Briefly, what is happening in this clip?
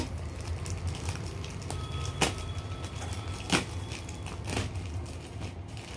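Utility knife slitting a plastic courier mailer, with the plastic crinkling and rustling and a few sharp clicks.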